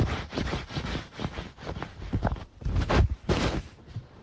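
Irregular rustling and scuffing of bedding as a kitten pounces on and wrestles a person's arm on a bed, with a louder brush of noise about three seconds in.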